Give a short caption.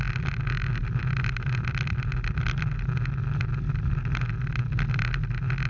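Steady rumble of wind and tyre noise picked up by a camera mounted on a road bicycle riding at race speed over coarse asphalt, with no change in pace or pitch.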